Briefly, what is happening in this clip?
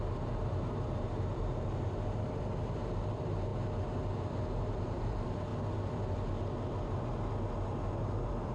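Steady jet engine and airflow noise inside a two-seat jet trainer's cockpit in flight, with a low hum and a thin constant tone.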